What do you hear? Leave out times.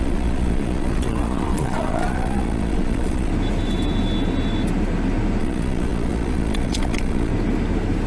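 Steady road and engine noise of a car driving, as picked up by its dashcam.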